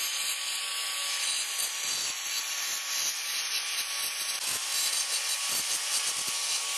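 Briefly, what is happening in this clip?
Angle grinder running with an abrasive disc, grinding the edges of a small sheet-metal pump impeller held in pliers to trim it to size.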